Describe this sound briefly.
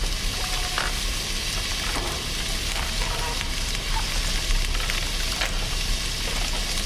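Food frying in a pan: a steady sizzle with scattered small ticks and pops.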